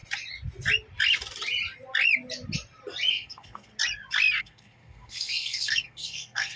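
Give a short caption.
Parrot chicks, cockatiels among them, calling over and over.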